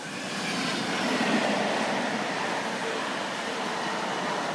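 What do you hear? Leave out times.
Container freight train approaching and running through the station close by.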